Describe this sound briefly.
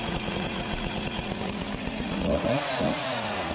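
Husqvarna 254XP two-stroke chainsaw pull-started, catching at once and settling from high revs down to idle.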